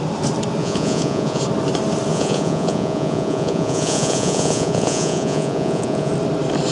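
Intermittent soft rustling, like fabric bedding shifting, over a steady low hum. There are short rustles early on and longer ones about halfway through and near the end.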